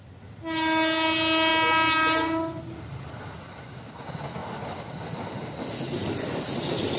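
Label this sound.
electric train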